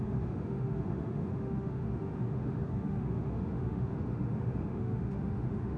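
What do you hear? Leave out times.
Cabin noise of an Embraer E190 airliner in cruise: the steady low rumble of its turbofan engines and the airflow over the fuselage, heard from inside the cabin, with a faint steady hum in it.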